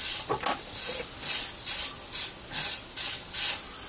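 Hot soldering iron tip wiped repeatedly across a damp cellulose sponge to clean it after tinning. A click at the start, then a series of short sizzling hisses, about two a second.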